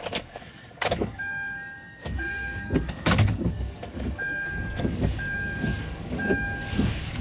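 Inside a car: a few clicks, then the engine starts about two seconds in and keeps running. A dashboard warning chime beeps over it, a short high tone repeating roughly once a second.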